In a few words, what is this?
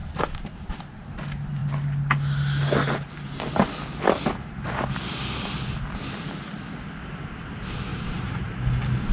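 footsteps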